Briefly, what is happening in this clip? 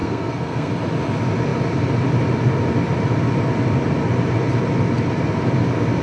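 Gas furnace firing on propane, its induced-draft (venter) motor and burner flames making a steady rushing noise.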